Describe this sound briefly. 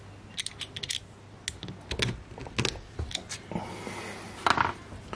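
Irregular light clicks, taps and scrapes of a screwdriver and small hardware being handled while new rubber feet are pressed into an amplifier's case.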